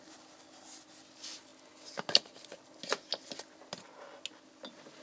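Nitrile-gloved hands handling a plastic oil bottle: rubbing and rustling with a series of sharp clicks and taps, the loudest about two seconds in and a cluster a second later. A faint steady hum runs underneath.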